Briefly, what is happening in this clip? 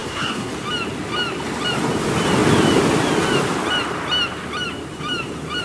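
Small ocean waves breaking and washing onto a sandy beach.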